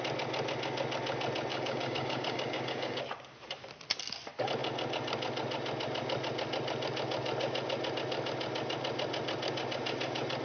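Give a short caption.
Brother electric sewing machine stitching a seam at a steady speed.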